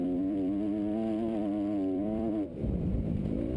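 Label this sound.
dirt bike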